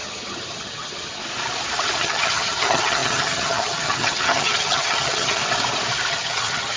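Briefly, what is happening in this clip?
Spring water pouring from a pipe spout in a brick well-head and splashing onto wet cobblestones: a steady trickle and splash.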